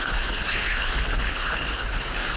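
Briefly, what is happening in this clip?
Sea kayak being paddled: water washing and dripping around the hull and paddle, with a few light splashes, over a steady low wind rumble on the camera microphone.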